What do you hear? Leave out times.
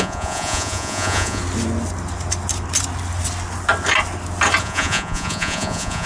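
Scattered metallic clinks and clicks of hand tools and car parts being handled, over a steady low hum.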